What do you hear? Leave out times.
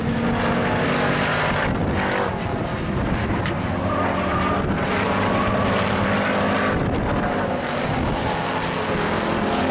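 Stock pickup trucks racing, their engines running hard, the pitch rising and falling as they pass through the turns and down the straights.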